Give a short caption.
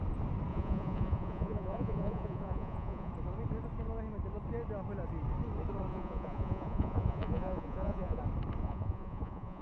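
Wind rushing over the camera microphone in tandem paraglider flight: a loud, steady rumble that swells and eases, with muffled voices faintly underneath.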